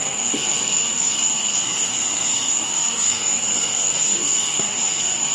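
Water at a rolling boil in a small pan over a side-burner rivet alcohol stove, making a steady bubbling hiss. Crickets trill steadily in the background.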